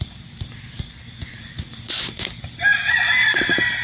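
Soft hoofbeats of a Tennessee Walking Horse gaiting on grass, with a short loud puff of noise about halfway through. A rooster crows over the last second or so.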